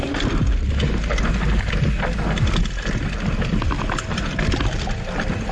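Mountain bike riding down a rough dirt trail: irregular knocks and clatter from the bike jolting over the ground, over a steady low rumble of wind on the microphone.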